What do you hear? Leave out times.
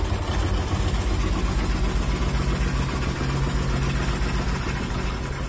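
Single-cylinder underbone motorcycle engine idling steadily, without the ticking of the magneto rotor striking the iron post beside it: the rub is cured by a replacement post.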